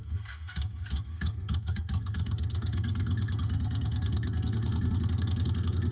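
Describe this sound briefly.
Honda Shadow Spirit 750 V-twin being started on a newly fitted battery.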